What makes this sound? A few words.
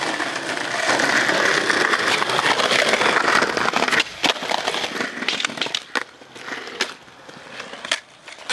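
skateboard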